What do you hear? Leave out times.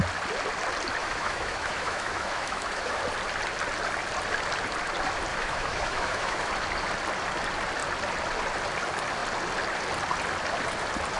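Steady rushing of a forest stream.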